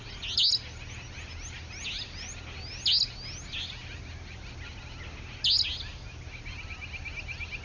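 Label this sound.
nightjar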